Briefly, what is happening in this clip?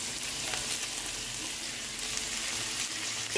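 Pork, pork liver and diced scallops sizzling steadily in oil in a stainless steel wok, with a wooden spoon stirring and scraping.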